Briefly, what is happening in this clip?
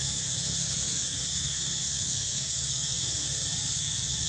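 Steady, high-pitched drone of an insect chorus, over a low rumble.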